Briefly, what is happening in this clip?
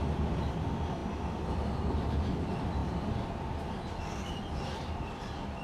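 Tram heard from inside the passenger car: a steady low rumble of wheels on street rails.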